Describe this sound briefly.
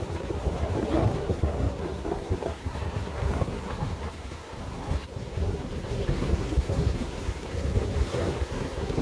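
Shōmyō Falls roaring as it plunges into its pool, a loud, steady rush of water with no pitch. Spray-laden wind buffets the microphone, so the rumble swells and eases unevenly.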